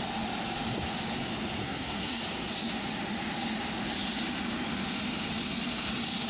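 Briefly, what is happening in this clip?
LMS Jubilee class steam locomotive 5690 Leander hauling coaches slowly through a station, a steady running sound that grows gradually louder as it approaches and draws alongside.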